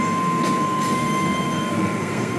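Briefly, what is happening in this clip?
Automatic tunnel car wash machinery running: a steady mechanical rumble and hiss of motors and water spray.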